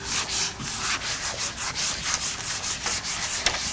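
Whiteboard eraser being rubbed back and forth across a whiteboard in repeated quick strokes, wiping off marker writing; fairly faint.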